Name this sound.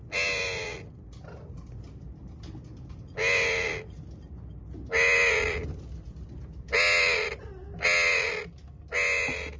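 parrot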